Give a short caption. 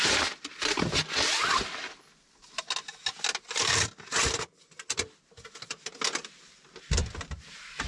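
Nylon sleeping bag rustling steadily as it is spread out and pressed flat, with many small crackles.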